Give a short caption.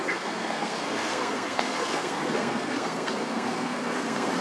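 Ducks quacking.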